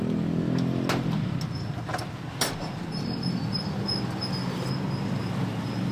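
An engine running steadily with a low hum, with a few sharp clinks of a metal spoon against a steel soup bowl between about one and two and a half seconds in.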